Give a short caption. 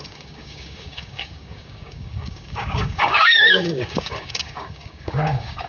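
Dogs barking and yelping in play.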